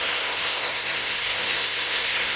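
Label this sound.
freight train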